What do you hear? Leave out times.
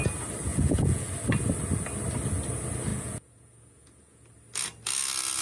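Steel frame parts clanking and knocking a few times as they are fitted onto a small engine.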